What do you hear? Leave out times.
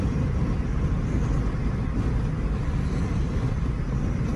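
Steady low rumble of a car driving at cruising speed, heard from inside the cabin: tyre, engine and wind noise.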